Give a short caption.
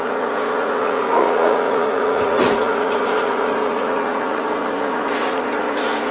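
Aquarium pump humming steadily on several fixed pitches over a soft hiss of moving water.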